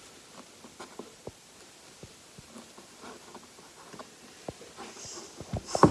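Light scattered taps and clicks of hands handling a small gingerbread house on a hard tabletop, with a louder cluster of knocks about six seconds in.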